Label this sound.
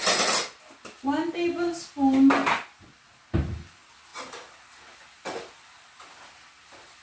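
frying pan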